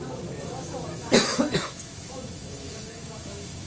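A person coughs twice in quick succession, a little over a second in, against faint low talk.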